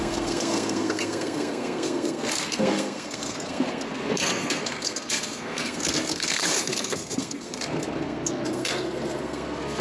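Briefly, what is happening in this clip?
Rusty scrap metal clanking and clattering at irregular intervals as pieces are lifted out of a pickup truck bed and thrown onto a scrap pile. A machine engine runs behind it, its pitch rising and falling now and then.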